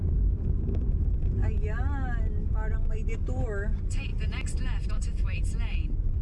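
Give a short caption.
Steady low road and engine rumble inside a moving car's cabin, with people's voices talking over it on and off.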